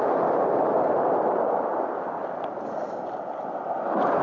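Small sea waves washing onto a pebble shore with a steady rushing hiss that eases off, then a wave surges louder about four seconds in.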